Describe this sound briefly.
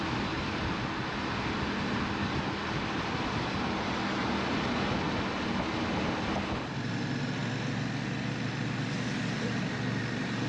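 Royal Enfield Shotgun 650's parallel-twin engine running under way, with wind and road noise, its note rising and falling with the throttle.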